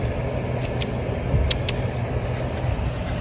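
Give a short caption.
A person whistling to call dogs.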